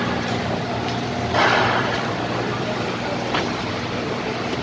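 Car service workshop background: a steady low machine hum, with a short hissing rush about one and a half seconds in and a light click a little later.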